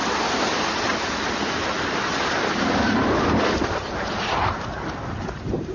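Loud rushing roar of a concrete reservoir tower's demolition collapse, dust and debris. It eases off about four seconds in, leaving a lower, uneven rumble.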